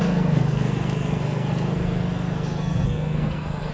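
Small motorcycle engine idling steadily.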